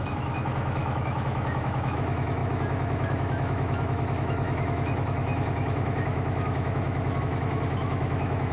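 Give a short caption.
The engine of a wooden passenger boat running steadily while the boat is underway.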